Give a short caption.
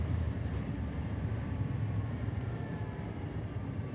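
A 2009 NABI 40-SFW city bus with a Caterpillar C13 ACERT diesel and a ZF Ecomat automatic transmission, slowing down.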